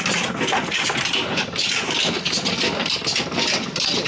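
Old stationary engine running steadily with a rhythmic beat, driving a mustard oil expeller by belt while the seed is crushed.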